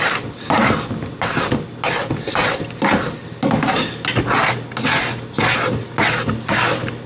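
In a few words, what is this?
frying pan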